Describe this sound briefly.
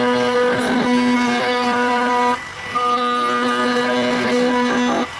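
Compact trim router running at speed as it routs the edge profile of an oak board, a steady high whine.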